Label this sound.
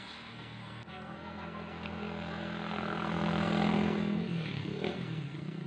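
vehicle engine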